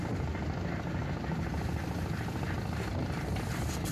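A boat's engine running steadily, a fast even chugging.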